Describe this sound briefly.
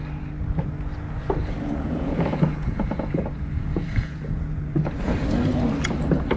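Water lapping against a kayak hull over a steady low hum.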